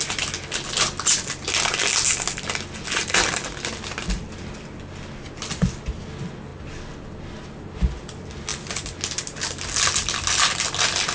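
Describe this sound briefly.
Plastic wrappers of baseball card packs crinkling and tearing in irregular bursts as the packs are handled and ripped open, with a few short knocks as packs and cards are set down on the table.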